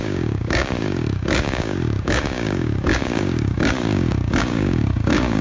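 Honda motocross bike's engine revved through twin HGS silencers in quick throttle blips, about one every three-quarters of a second, with the revs falling away after each.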